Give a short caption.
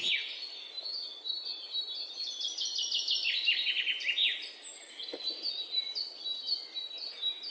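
Small songbirds singing and chirping.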